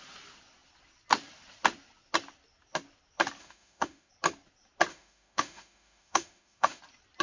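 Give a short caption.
Machete blade chopping green bamboo.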